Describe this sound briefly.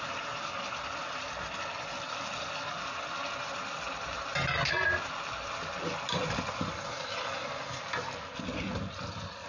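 Wooden spoon stirring pieces of meat in a hot stainless steel pot.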